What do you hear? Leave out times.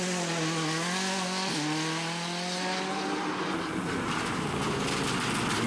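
Four-cylinder rally cars driven flat out on a gravel stage, one after another. Each engine revs hard, its pitch rising and falling repeatedly with gear changes and lifts off the throttle, over the hiss of tyres on gravel.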